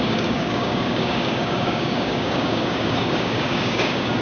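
Steady, even background hum and hiss, with a faint crinkle of a plastic snack wrapper about four seconds in.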